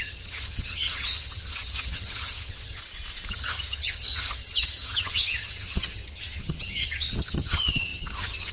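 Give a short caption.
Footsteps and brush rustling through wet undergrowth, over woodland songbirds.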